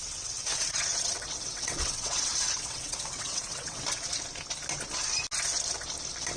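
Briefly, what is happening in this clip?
Egg curry simmering and sizzling in a stainless steel pan: a steady hiss with many small irregular pops, and a spatula stirring and scraping through it now and then. There are a few sharper knocks.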